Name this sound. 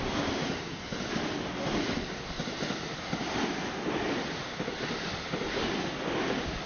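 train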